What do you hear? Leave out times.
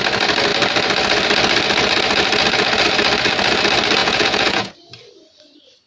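A domestic sewing machine running steadily as it stitches a line through brocade fabric.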